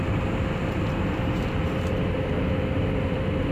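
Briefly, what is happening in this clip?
Steady cabin noise of a jet airliner in flight: the even rush of its turbofan engines and airflow, heard from inside the cabin, with a steady hum held under it.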